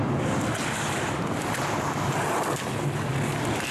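Skis scraping and carving on groomed snow through slalom turns, a steady, loud hiss.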